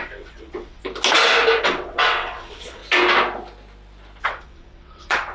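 A few hard knocks and clacks from a foosball table, each ringing out briefly. The loudest comes about a second in, with smaller ones following every second or so.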